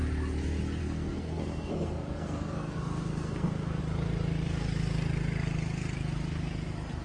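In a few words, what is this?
vehicle engine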